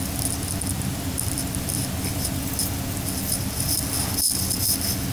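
Small pieces of jewelry being handled, giving faint scattered clicks and clinks, with a louder clink about four seconds in.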